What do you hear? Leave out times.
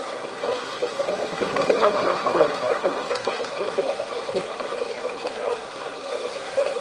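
Scuba regulator breathing heard underwater.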